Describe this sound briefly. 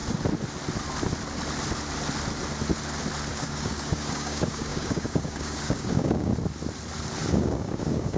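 A motor launch's engine running steadily, its pitch shifting a few times, with wind buffeting the microphone and water noise from the moving boat.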